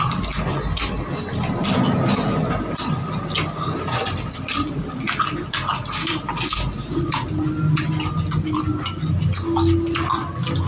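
Small sounds of eating: many scattered sharp clicks and taps as a spoon scoops sauce from a small glass bowl and food is handled over a metal tray, along with chewing of crispy fried street food.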